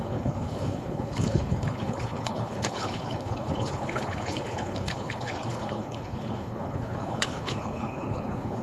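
Water gurgling and trickling around a kayak being paddled, with drips and small splashes from the paddle blades and a few sharp ticks.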